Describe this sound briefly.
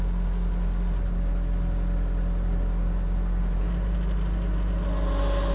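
Bobcat S650 skid steer's diesel engine running steadily while it warms up.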